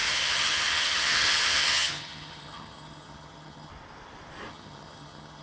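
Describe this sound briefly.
A steam locomotive at close range.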